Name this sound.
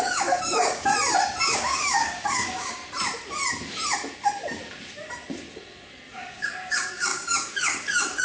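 puppy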